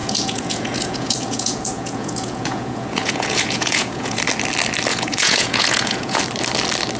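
Plastic packaging and tape crinkling and crackling as a taped-down display stand is worked loose by hand. Irregular crackles throughout, loudest about five and a half seconds in.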